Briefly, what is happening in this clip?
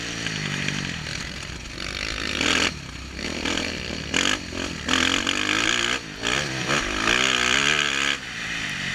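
Dirt bike engine under hard riding, its pitch repeatedly climbing as it accelerates and dropping as the rider backs off. Frequent sharp rushes and knocks of noise are mixed in.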